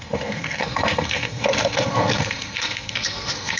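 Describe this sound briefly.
Irregular clicks and clacks of a Binaltech Tracks transforming figure's plastic and die-cast metal parts being handled as its arms are unfolded.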